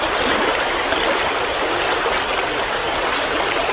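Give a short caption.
Steady rush of river water, with faint high chirps a few times.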